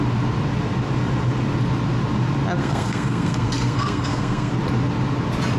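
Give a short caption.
A spatula scraping and tapping against a stainless steel mixing bowl as cream-cheese frosting is worked out of it, in light scattered clicks, over a steady low background hum.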